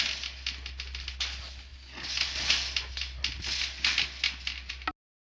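Wire-mesh hog trap panels rattling and clanking as a trapped deer jumps and thrashes against them: a fast, irregular clatter of hits in two flurries. The sound cuts off abruptly about five seconds in.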